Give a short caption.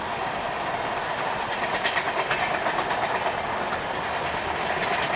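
LHB passenger coaches of an express train passing at speed, their wheels clattering over the rail joints in quick clicks.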